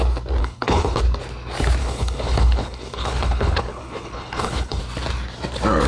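Cardboard and paper packaging being handled while a camera box is unpacked: a run of rustles, clicks and light knocks. A brief wavering pitched sound comes about six seconds in.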